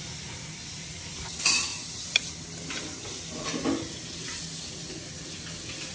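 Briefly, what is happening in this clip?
Metal fork clinking and scraping on a ceramic plate, a handful of separate clinks spread out over a steady low hiss and hum.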